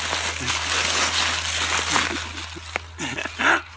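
A person imitating an animal: a string of short grunting calls that bend up and down in pitch, from about one and a half seconds in, after a rustling hiss.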